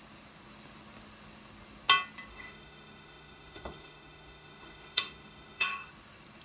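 A kitchen utensil clinking against cookware four times, a few seconds apart, each strike ringing briefly; a softer knock falls between the first two.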